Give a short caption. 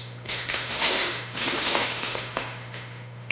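Hockey card pack wrapper being torn open and crinkled by hand: a run of crackling rustles with short pauses.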